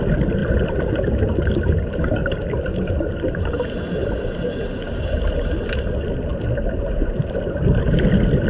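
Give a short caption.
Water sloshing and gurgling over a steady low rumble, with three louder surges.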